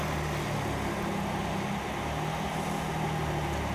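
Car engine idling steadily, with a low, even rumble.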